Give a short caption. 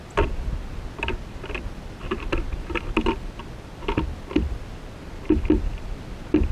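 A tit landing and pecking right by the microphone on a wooden feeder table: a string of sharp, irregular taps.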